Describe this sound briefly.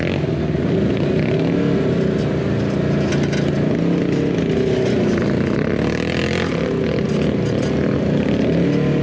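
Side-by-side UTV engine running under way, heard from on board, its pitch wavering with the throttle, with a few knocks from the rough trail.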